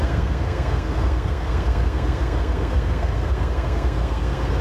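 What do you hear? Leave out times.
Norfolk Southern freight train's GE ES44DC and AC44C6M diesel locomotives rolling past close by: a steady, heavy engine rumble with wheel and rail noise.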